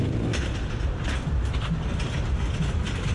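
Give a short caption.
Metal shopping cart rolling over pavement, its wheels and wire basket rattling over a steady low rumble.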